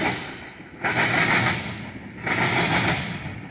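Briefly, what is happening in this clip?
Steel wheels of a freight train's tank cars clattering over the junction's trackwork.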